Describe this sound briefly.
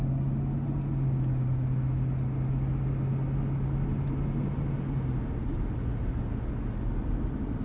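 Inside the cabin of a 1973 Mercedes-Benz 450SEL on rough, broken pavement: a steady road and tyre rumble with a few sharp knocks from bumps.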